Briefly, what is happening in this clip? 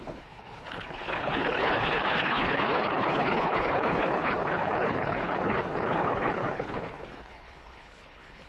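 Horses galloping: a dense clatter of hoofbeats mixed with the rumble of a stagecoach's wheels.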